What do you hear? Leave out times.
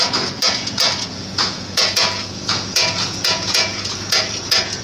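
Vibratory bowl feeder running with a load of steel balls: a steady low hum from its electromagnetic drive under a continuous rattle of the balls jostling around the bowl.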